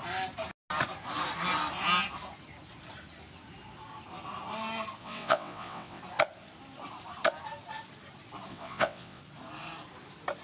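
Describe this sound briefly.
Cleaver chopping through boiled cow leg on a wooden chopping board.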